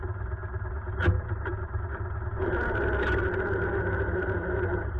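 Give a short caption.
Off-road lawn tractor's small engine running as it is driven over rough woodland ground.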